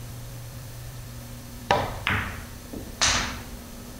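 A pool shot struck with heavy spin: the cue tip hits the cue ball about two seconds in, then sharp clicks of billiard balls colliding follow over about a second and a half, the last click the loudest.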